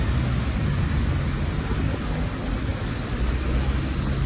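Steady low rumble and hiss of a flooded street: traffic and running floodwater, with no clear single event.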